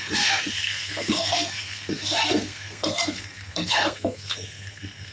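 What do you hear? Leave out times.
Chicken, onions and chillies sizzling in a wok, the hiss slowly fading with the heat switched off, while a spatula scrapes and knocks against the wok as the dish is stirred.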